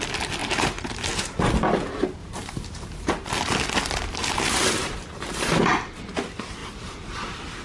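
Rolled neoprene play mats being lifted out of a cardboard game box and unrolled by hand: rustling and crinkling handling noise with a few short knocks, the loudest about five and a half seconds in.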